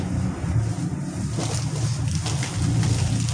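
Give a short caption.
Plastic bag and disposable plastic gloves crinkling and rustling as toy capsules are handled, with three sharp clicks of plastic pieces knocking.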